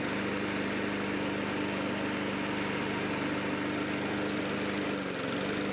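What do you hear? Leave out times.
Briggs & Stratton four-stroke lawn mower engine running steadily just after a cold start.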